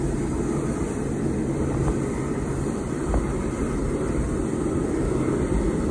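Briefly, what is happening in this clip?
Boeing 747 freighter's four jet engines at takeoff thrust, a loud steady roar during the takeoff roll. Jet blast gusts on the microphone.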